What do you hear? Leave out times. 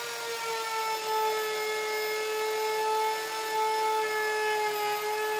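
Handheld electric plunge router running continuously as it cuts across an epoxy-and-wood tabletop.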